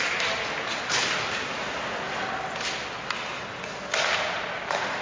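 Ice hockey play: a puck and sticks giving about half a dozen sharp knocks and thuds, some echoing briefly in the rink, over a steady arena din.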